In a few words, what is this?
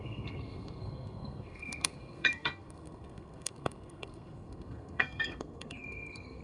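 metal hooks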